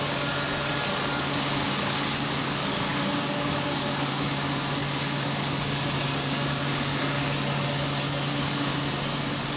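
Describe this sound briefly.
Steady drone of guitar-factory machinery and ventilation: an even rushing hiss with a constant low hum underneath.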